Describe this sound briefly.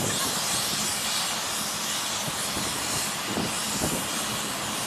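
Miniature live-steam locomotive hissing steadily as it moves slowly along the track, with a few louder bursts.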